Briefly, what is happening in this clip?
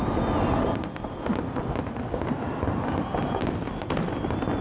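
Fireworks display at full intensity: aerial shells bursting in a dense, irregular run of bangs and crackles over a continuous rumble.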